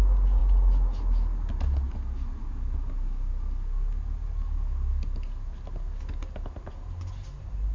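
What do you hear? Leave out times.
Typing on a computer keyboard: irregular, scattered keystroke clicks.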